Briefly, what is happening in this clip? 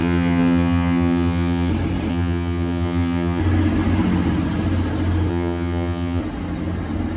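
TransPennine Express class 185 diesel multiple unit departing, its diesel engines running under power with a steady low drone as the carriages pass.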